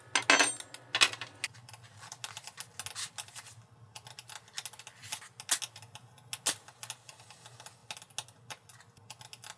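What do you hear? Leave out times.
Raindrops tapping irregularly on tent fabric, with a steady low hum underneath.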